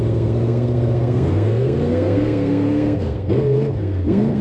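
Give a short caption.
Race vehicle's engine, heard from inside the cockpit.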